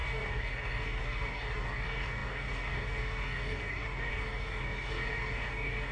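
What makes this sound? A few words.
jet ski engine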